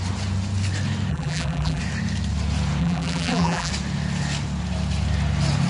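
A stroller being pushed across wet grass with footsteps, over a steady low hum. A short falling voice-like sound comes about three and a half seconds in.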